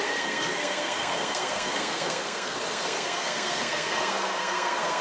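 Hydraulic pump of a model Bell articulated dump truck whining steadily over a rushing of soil pouring from its tipped body; the whine drops to a lower pitch near the end.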